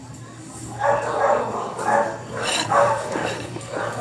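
A dog barking repeatedly, a run of short barks about two a second starting about a second in.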